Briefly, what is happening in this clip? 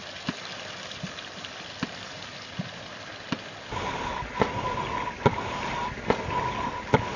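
Water-powered hammer pounding iron ore.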